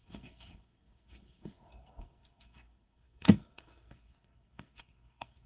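Baseball trading cards flipped and slid one by one through the hands, giving light clicks and snaps, with one much louder tap about three seconds in.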